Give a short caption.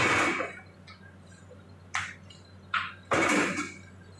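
Washcloth being wetted and wrung out in a basin of water on a metal trolley, with short splashes and handling clatters. There are several separate bursts.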